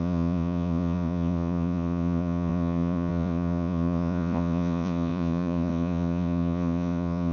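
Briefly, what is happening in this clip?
JCB 3DX backhoe loader's four-cylinder diesel engine running steadily at constant speed while the backhoe digs soil.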